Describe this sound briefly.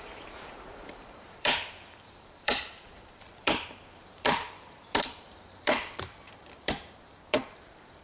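Axe chopping wood.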